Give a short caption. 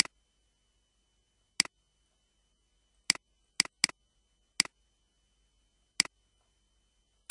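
Computer mouse button clicking.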